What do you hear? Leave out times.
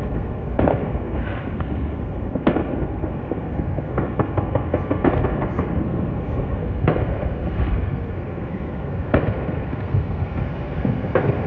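Fireworks display.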